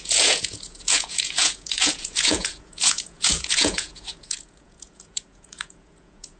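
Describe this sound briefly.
A knife cutting through the crisp, pan-browned crust of cheese-filled potato bread: a quick run of about a dozen crunches.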